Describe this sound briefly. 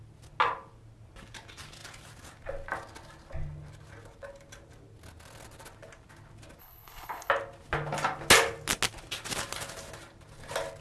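Coarse P50 sandpaper being cut with a utility knife along a straightedge and handled, with scraping and rustling of the sheet.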